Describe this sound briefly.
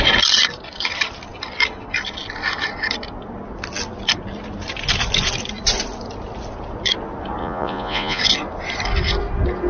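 Irregular scrapes and rubs close to the microphone from a climber moving up rock.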